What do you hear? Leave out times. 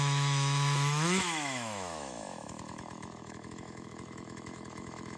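Ported 43 cc two-stroke Neotec NH843 chainsaw (a Husqvarna 543XP clone with its base gasket deleted) cutting through a log at full throttle.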